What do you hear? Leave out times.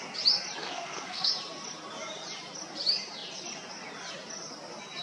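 Outdoor bird and insect ambience.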